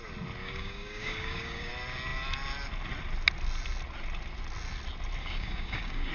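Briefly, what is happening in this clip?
Wind buffeting the camera microphone over the rumble of a land sailer rolling across a dry lake bed. It grows louder over the stretch.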